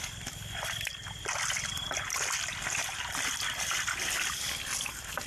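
Shallow muddy water trickling and lightly splashing, with many small scattered clicks and squelches. A thin steady high tone runs underneath.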